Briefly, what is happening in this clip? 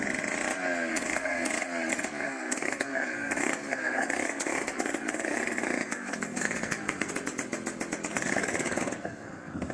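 Small engine of a homemade minibike running and being revved up and down again and again.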